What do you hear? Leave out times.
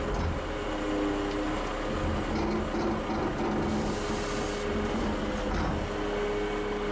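Hook-lift truck's hydraulic arm hauling a heavily loaded roll-off debris container up onto its bed, the diesel engine held at steady revs to drive the hydraulics, with metal creaking and grinding under the strain.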